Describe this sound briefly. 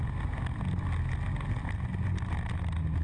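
ATV engine running while riding, heard close from on board the quad.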